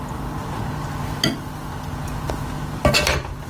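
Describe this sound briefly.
Metal utensil clinking against cookware: about half a dozen irregular clinks.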